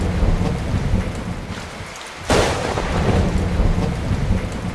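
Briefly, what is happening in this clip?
Thunderstorm.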